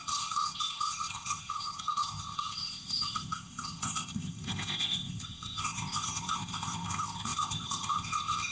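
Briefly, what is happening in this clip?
A herd of goats feeding on leafy cut branches.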